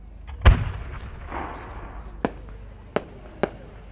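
A 10-inch (No. 10) aerial firework shell is fired from its mortar with one loud, deep boom. A brief hiss follows, then four sharp cracks from the small effects attached to the shell as it climbs.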